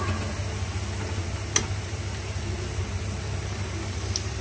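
Pakoras deep-frying in hot oil in a steel kadhai, a steady sizzle over a low hum, with a metal slotted spoon clicking against the pan at the start and again just under two seconds in as the pakoras are lifted out.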